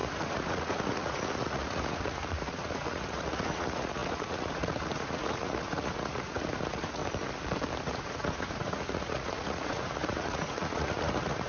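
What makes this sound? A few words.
rain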